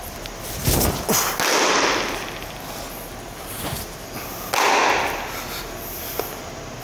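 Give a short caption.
Baseball catch.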